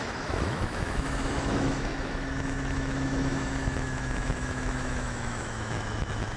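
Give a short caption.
Motor and propeller of a radio-controlled FPV model airplane, heard from its onboard camera.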